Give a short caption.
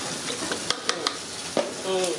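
Clear liquid pouring in a steady stream from a plastic bottle into a large aluminium pot of thick pickle masala, splashing into the oily mix, with a few sharp clicks.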